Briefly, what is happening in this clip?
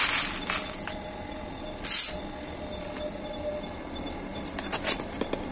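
Dry whole coriander seeds rattling off a plastic spoon into a stainless steel bowl.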